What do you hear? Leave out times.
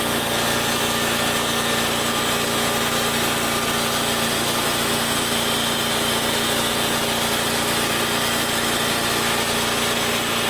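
Portable bandsaw mill running steadily under load, its band blade cutting lengthwise through a mesquite log with a constant motor hum and saw hiss.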